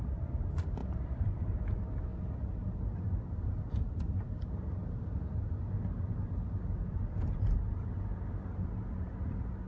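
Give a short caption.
Road and engine noise of a car driving in traffic, heard from inside the cabin: a steady low rumble with a few light clicks.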